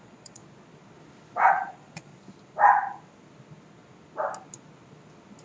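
Three short barks from a dog, about a second apart, with a few soft computer mouse clicks between them.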